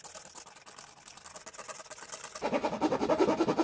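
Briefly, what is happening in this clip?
A knife shaving a bamboo stick in short strokes, heard as irregular sharp clicks and scrapes.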